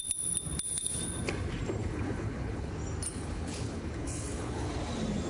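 Steel rod tapping and chipping at a welded steel ring, a quick run of sharp clinks with a high metallic ring that stop about one and a half seconds in. A steady low mechanical rumble runs underneath throughout.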